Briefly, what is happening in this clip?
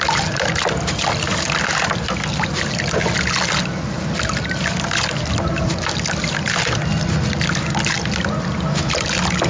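Hands swishing and squeezing gritty red dirt in a tub of muddy water: water trickling and sloshing, with many small sharp splashes.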